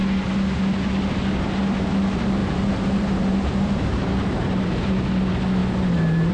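Jet ski engine running at speed, a steady drone under the rush of wind and water spray. The engine note dips briefly about six seconds in and then climbs back.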